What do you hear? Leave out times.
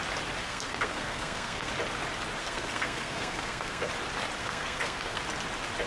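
Steady rain pattering: an even hiss dotted all through with small, irregular drop clicks.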